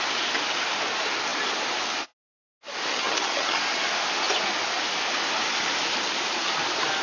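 Steady, even outdoor hiss with a few faint ticks, cutting to silence for about half a second partway through.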